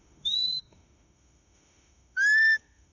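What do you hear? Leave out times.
A sheepdog handler's whistle commands to a working dog.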